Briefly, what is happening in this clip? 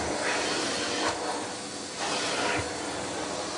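Canister vacuum cleaner running, its floor head pushed back and forth over a rug, the noise swelling and easing with each stroke.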